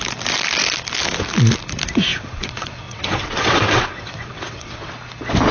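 Plastic courier mailer bag crinkling and rustling in several short bursts as it is handled and pulled at to get it open.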